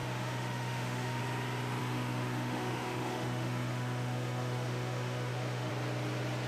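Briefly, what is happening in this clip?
Oliver 1850 tractor's engine running steadily at a constant speed.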